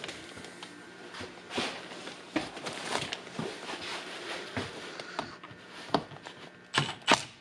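Scattered clicks and knocks of the seat being handled, then near the end a cordless power driver runs steadily for about a second, backing a bolt out of the side of the seat base.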